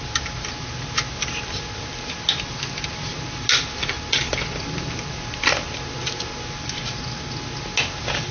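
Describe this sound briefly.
Irregular sharp clicks and taps of a desktop hard drive being handled in its plastic mounting bracket and screwed in with a screwdriver, a few of them louder than the rest.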